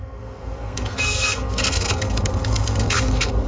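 A steady low machine hum that grows gradually louder. From about a second in, short bursts of mechanical noise sound over it, followed by a run of rapid clicks.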